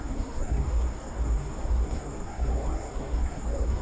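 Crickets trilling steadily in a high, continuous night chorus, over an irregular low rumble.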